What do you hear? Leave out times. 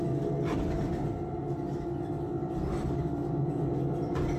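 Inside a MAZ 203T trolleybus under way: its electric drive gives off a steady hum of several tones that drift a little in pitch as speed changes, over a low road rumble. Short knocks and rattles from the body come now and then.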